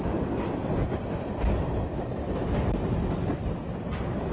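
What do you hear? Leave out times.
A freight train's cars (covered hoppers and autoracks) rolling past close by: steady, loud wheel-on-rail noise with scattered clicks from the wheels.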